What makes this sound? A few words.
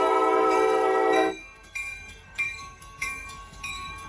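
train horn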